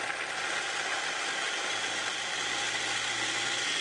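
Mitochiba CH 100 electric food chopper running continuously, its blades grinding garlic and red bird's-eye chillies with oil into a paste. A loud, steady whir.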